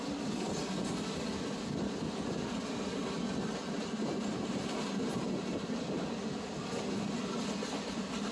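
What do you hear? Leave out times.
Freight train rolling past close by: a steady running noise of the cars on the rails, with occasional wheel clicks.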